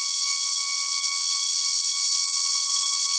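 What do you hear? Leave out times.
Electric random orbital sander running on a wooden rafter: a steady high whine over a hiss of abrasive on wood, cleaning off layout marks and planer chatter.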